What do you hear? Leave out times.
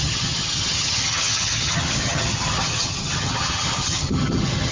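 Vacuum cleaner running steadily with a loud rushing hiss as it sucks at the van's interior.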